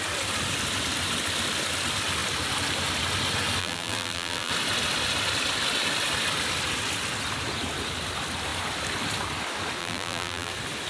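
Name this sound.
floodwater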